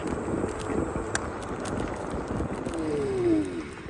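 A Ninebot electric ride-on rolling over rough, cracked asphalt: a steady rumble of wheels and wind, with the motor's whine falling in pitch near the end as it slows.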